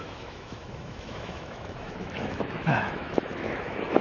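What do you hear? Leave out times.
Short wordless vocal sounds from people outdoors in the snow, over a steady rushing noise.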